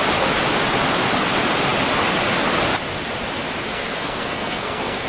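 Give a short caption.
Bay laurel branches being cut with a sickle and handled.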